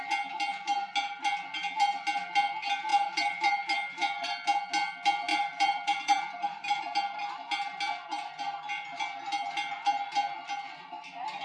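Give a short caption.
Large cowbells hung on walking cows, clanging over and over in time with their steps, with one strong ringing pitch sounding throughout.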